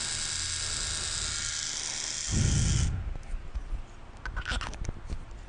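Small handheld electric shaver buzzing steadily close to the microphone, switched off about three seconds in with a bump of handling. Light clicks and rustles of handling follow.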